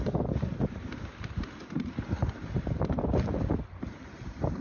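Dog sled pulled at speed over a packed snow trail: runners scraping and the frame jolting with scattered knocks, under a heavy rumble of wind on the microphone.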